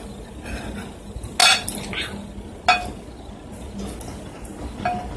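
Ceramic dishes clinking: a bowl knocks against a plate with one sharp clink about one and a half seconds in, then two fainter clinks that ring briefly, about two and a half and four and a half seconds in.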